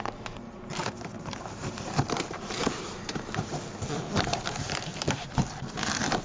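A knife slicing along the packing tape of a cardboard shipping box, with the tape and cardboard crackling and scraping in many short scratches.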